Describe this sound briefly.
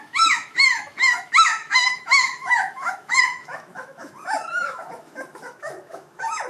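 Two-week-old Gordon Setter puppies whimpering and squeaking.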